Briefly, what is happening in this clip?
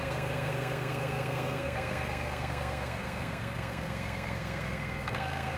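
Triumph Speed Twin 900's 900 cc parallel-twin engine on the move, heard from the rider's seat.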